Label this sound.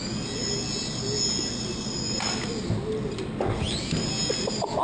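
RC helicopter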